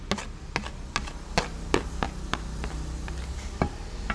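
A string of about ten sharp knocks, two or three a second, stopping shortly before the end, as chopped spices are knocked off a plastic cutting board into an earthenware mortar bowl.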